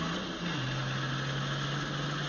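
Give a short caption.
Ford Copa Truck race truck's diesel engine at racing speed, heard on board. A high whine climbs and drops back several times as the truck changes gear.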